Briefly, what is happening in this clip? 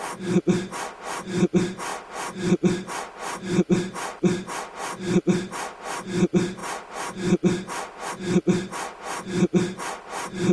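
A person blowing hard at a birthday candle.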